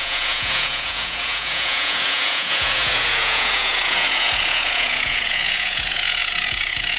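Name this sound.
angle grinder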